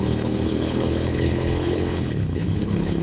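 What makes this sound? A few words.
motorcycle engine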